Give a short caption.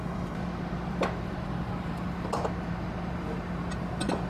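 Three light clicks of hand tools, a combination square and a marker, being handled and set down on a workbench.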